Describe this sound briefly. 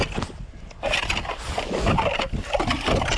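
Cordless drill spinning an ice auger through lake ice.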